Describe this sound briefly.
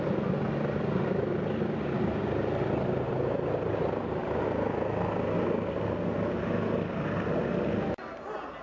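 Helicopter hovering low overhead, its rotor and engine running steadily, with voices underneath.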